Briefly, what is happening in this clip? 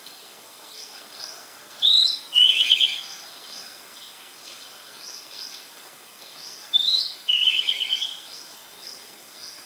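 Oriental magpie robin singing.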